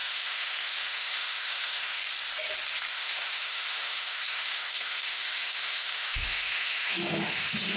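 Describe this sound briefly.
Chopped beetroot, moong dal and onions sizzling in oil in a nonstick kadai as they are stirred: a steady frying hiss.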